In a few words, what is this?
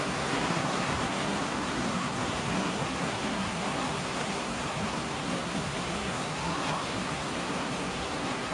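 stream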